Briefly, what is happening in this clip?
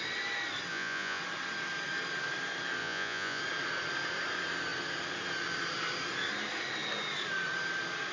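Stick vacuum running over a shag rug with a steady motor whine that sags briefly in pitch several times as the floorhead is pushed into the pile.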